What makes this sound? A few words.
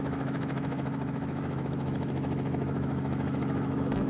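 drone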